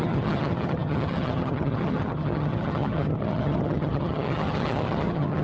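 Heavy wind buffeting the microphone of a moving motorcycle, over the steady drone of its engine.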